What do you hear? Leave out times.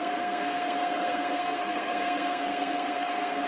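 A few light knocks as steel ring weights are set on the sand mould.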